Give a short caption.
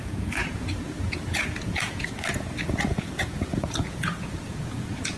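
Pembroke Welsh corgi gnawing and chewing a bully stick, with irregular crunching and clicking bites.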